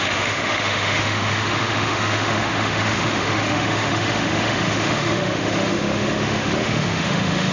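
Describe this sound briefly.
Old truck's engine running as the truck drives up and turns past close by, over steady street traffic and motorbikes.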